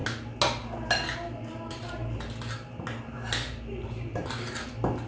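Yogurt and ground spices being mixed in a bowl: a few sharp clinks and knocks against the bowl, over a steady low hum.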